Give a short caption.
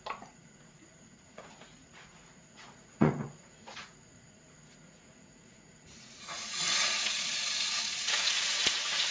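Sole fillets (bakdae) sizzling in oil on a non-stick tray pan over a portable gas burner. After a few light taps and clicks.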